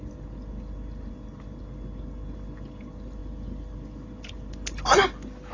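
Low, steady background hum in a quiet room, broken about five seconds in by two short, loud sounds.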